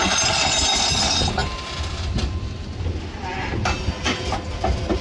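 Loaded grain hopper wagons rolling slowly past, steel wheels rumbling on the rails. About half a second in comes a loud, harsh metallic burst lasting about a second, and near the end a few sharp clicks and knocks from the wheels and couplings.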